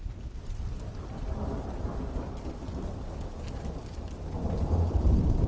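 Thunder rumbling, building from about half a second in and growing louder near the end.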